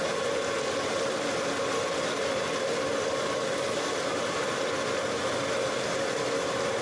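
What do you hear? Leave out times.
Battered fish pieces deep-frying in a large iron wok of hot oil: a steady sizzle, with a steady hum underneath.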